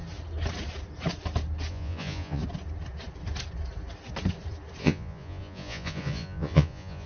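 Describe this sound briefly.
Dry leaves and garden debris rustling as they are gathered and tossed by hand, with a few sharp knocks, under a steady low rumble.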